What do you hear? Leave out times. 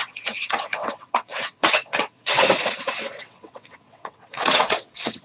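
Trading cards and their plastic holders being handled on a table: clicks and taps, with foil card-pack wrappers crinkling and tearing open in irregular bursts.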